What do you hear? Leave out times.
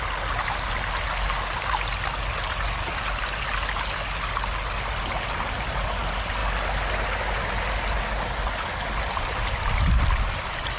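Water flowing steadily, an even rushing and trickling like a small stream or a channel running through rice fields.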